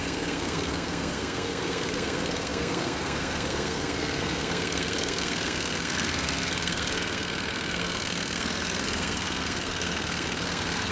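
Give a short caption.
Engine of a walk-behind tractor (motoculteur) running steadily as it pulls a loaded trailer along a dirt track.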